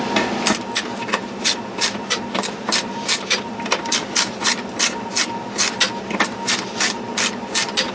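A torque wrench clicking as it ratchets while the bolts of a beadlock ring are torqued down: a fairly regular train of sharp clicks, about three a second.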